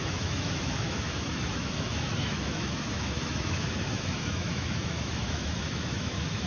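Wind buffeting the microphone outdoors: a steady rushing hiss over a fluttering low rumble, with no distinct sounds standing out.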